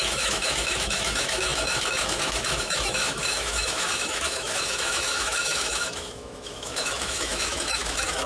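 Wire whisk beating eggs and sugar in a glass bowl: rapid scraping, clicking strokes of the wires against the glass, with a brief pause about two-thirds through. The mixture is being beaten until the sugar dissolves.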